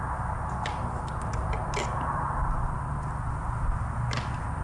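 A few light clicks and taps of a metal spoon against a glass jar as minced garlic is scooped out and spread onto fish fillets, over a steady low hum.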